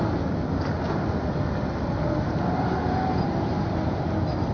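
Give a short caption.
Steady low engine rumble with a faint drone that wavers slightly in pitch.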